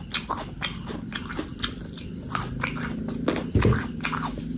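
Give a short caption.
Close-up chewing of a mouthful of mutton fat curry and rice: wet mouth clicks and smacks, coming at an irregular pace.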